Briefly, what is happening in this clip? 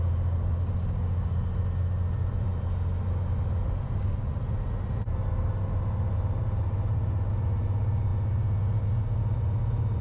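Tractor-trailer's diesel engine and tyre noise droning steadily inside the cab while cruising at highway speed.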